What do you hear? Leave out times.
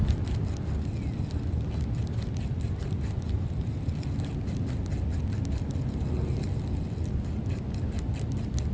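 Fishing reel cranking in a lure: a steady run of small, irregular clicks over a low wind rumble on the microphone.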